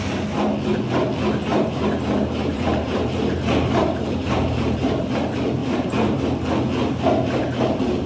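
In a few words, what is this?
treadmill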